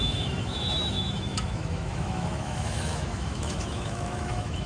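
Busy road traffic: a steady low rumble of passing motorbikes, scooters and auto-rickshaws, with a few sharp clicks and short high tones over it.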